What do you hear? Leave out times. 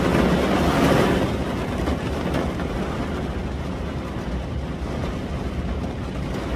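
Heavy rain pouring onto a car's roof and windows, heard from inside the cabin as a steady, dense hiss.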